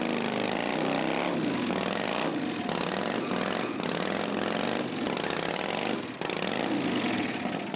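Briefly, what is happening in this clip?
Custom V-twin chopper engine running loud, revved up and down over and over in repeated swells.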